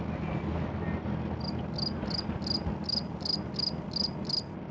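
Steady engine and road noise of a moving vehicle. From about one and a half seconds in, a high, short chirp repeats evenly nearly three times a second.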